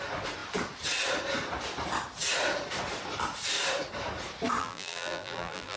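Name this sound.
breathing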